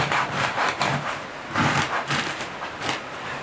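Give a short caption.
A long knife sawing through the crisp crust of a loaf of white bread, a series of faint back-and-forth scraping strokes.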